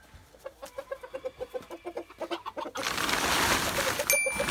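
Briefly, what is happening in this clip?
Backyard pigeons cooing and chickens calling.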